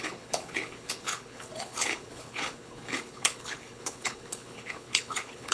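A person chewing food with the mouth closed, close to the microphone: a run of short, irregular wet mouth clicks, several a second.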